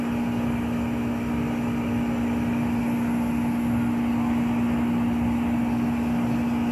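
Steady low hum with a constant pitch over a faint even rumble, unchanging throughout.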